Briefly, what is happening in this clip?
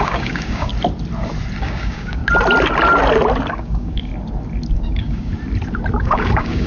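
Kayak paddling: a double-bladed paddle dipping and pulling through calm water.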